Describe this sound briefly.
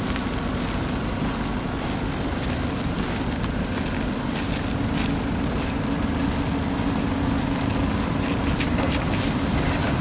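Steady city street ambience.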